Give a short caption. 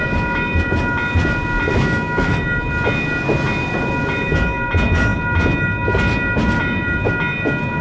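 Train running on the rails, its wheels clicking over rail joints, with a steady high-pitched whine of several tones throughout.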